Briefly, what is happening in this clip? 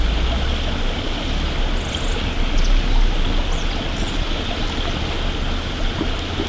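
A chef's knife chopping on a wooden board.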